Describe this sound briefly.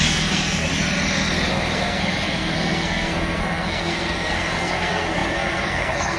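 Steady low hum of a distant motor vehicle's engine, slowly fading, over open-air background noise, with a few faint high chirps.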